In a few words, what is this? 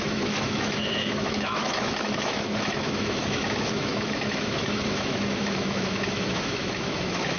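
truck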